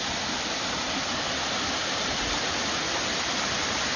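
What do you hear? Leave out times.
Steady rushing of a mountain waterfall and its rocky stream, the fall running thin at low flow.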